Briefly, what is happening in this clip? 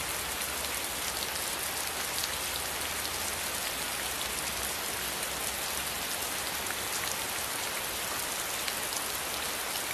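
Steady rainfall, a dense even patter of many raindrops.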